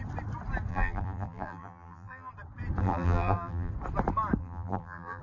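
Indistinct talking inside a moving car, over the steady low rumble of road noise.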